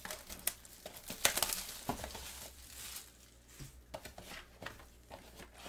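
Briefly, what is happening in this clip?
Plastic wrap and cardboard of a sealed 2021 Absolute Football trading-card box being torn open and handled, with the foil pack inside rustling: irregular crinkling, tearing and sharp clicks.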